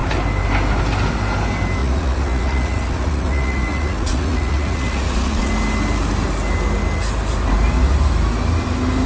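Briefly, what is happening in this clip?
Heavy diesel earthmoving machinery running with a deep steady rumble, while a reversing alarm beeps at an even pace. A few sharp knocks, like stone or steel striking, stand out over the engine noise.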